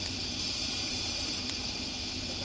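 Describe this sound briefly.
Open wood fire burning under a large cooking pot.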